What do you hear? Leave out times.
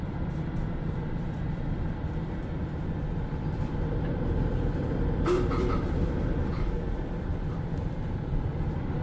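Diesel engine of a MAN NL323 Lions City Euro 6 city bus running steadily under way, heard from inside the bus as a continuous low drone with rattling cabin noise.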